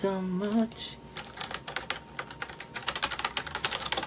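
A short hummed phrase at the start, then rapid typing on a computer keyboard, several key clicks a second.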